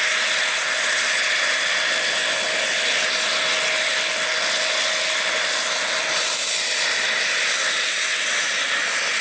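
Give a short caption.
Turbine engine of a large radio-controlled scale Bell 412 model helicopter running with a steady high whine over the rush of the spinning rotors as it hovers low.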